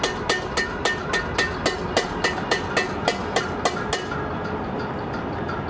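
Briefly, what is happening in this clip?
A cooking pot banged close by in a cacerolazo protest.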